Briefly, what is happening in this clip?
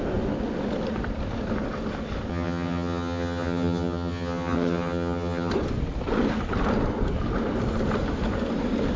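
Mountain bike rolling fast down a loose gravel trail: steady tyre noise on stone and the bike rattling, with wind rumbling on the microphone.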